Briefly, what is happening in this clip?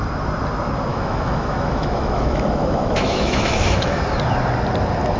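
A car passing by on the road.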